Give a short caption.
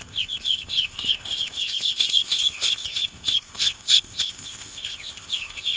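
A brood of newly hatched ducklings peeping almost without pause, many rapid high-pitched cheeps overlapping, with a few sharp clicks.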